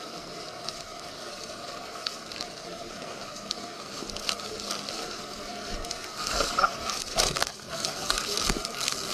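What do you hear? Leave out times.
Lake water rushing and splashing against a tube towed behind a motorboat as it bounces across the boat's wake.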